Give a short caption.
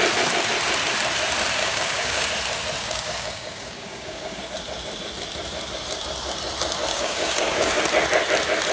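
Lionel O gauge Polar Express model steam train running on FasTrack, its locomotive and cars rattling in a quick, even rhythm that grows louder each time the train passes close.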